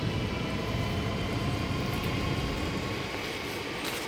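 Low, steady rumble of a passing vehicle, swelling slightly in the middle and easing toward the end.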